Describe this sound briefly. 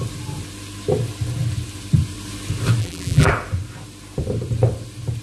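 Kitchen knife cutting peeled potatoes into cubes on a wooden cutting board.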